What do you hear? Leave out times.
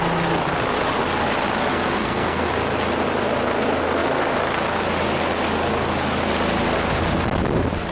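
Helicopter hovering overhead: a steady low thrum of rotor and engine under heavy wind noise on the microphone, with louder gusts at times.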